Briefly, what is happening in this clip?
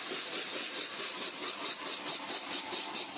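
Electric chaff cutter running and chopping green fodder.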